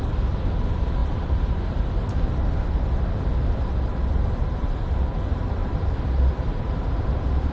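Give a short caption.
Steady low rumble of a moving vehicle heard from inside its cabin: road and engine drone with a faint steady hum over it.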